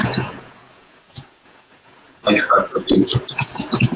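Computer keyboard typing: a quick run of key clicks starting about two and a half seconds in, after a short silence.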